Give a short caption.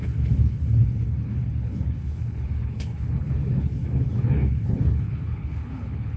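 Intercity passenger train running: a steady low rumble, with a few faint clicks.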